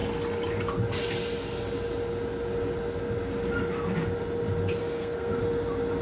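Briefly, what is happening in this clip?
Metro-North M7 electric railcar running, heard from inside its restroom: a steady rumble with a constant hum.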